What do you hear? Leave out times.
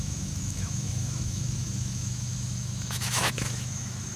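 Steady, high-pitched trilling of summer insects, with a low steady hum underneath and a few brief clicks.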